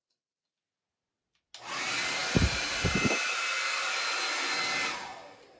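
Revlon hair dryer with a wide air concentrator switched on at its high setting, blowing hard for about three seconds, then switched off. A low rumble of air buffeting comes through about a second after it starts.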